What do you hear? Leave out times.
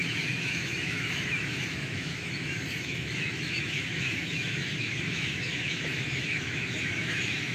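A dense chorus of many birds chirping at once, continuous and steady, over a low background rumble.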